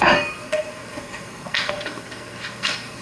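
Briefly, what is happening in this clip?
Kitchenware being handled on a counter.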